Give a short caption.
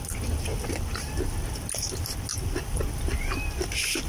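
A person eating spaghetti: faint chewing and mouth sounds, with scattered short clicks of a metal fork against a plastic takeaway tub.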